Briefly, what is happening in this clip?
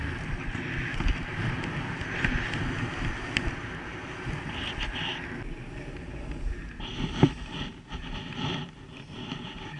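Skis hissing and scraping over sun-softened snow, with wind on the helmet camera's microphone; the hiss swells and fades through the run. There are a few sharp knocks.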